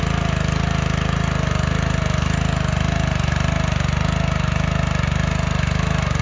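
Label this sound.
tiller engine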